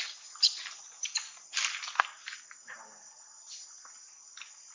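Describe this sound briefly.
Insects droning with a steady high-pitched tone, broken by scattered short rustles and clicks.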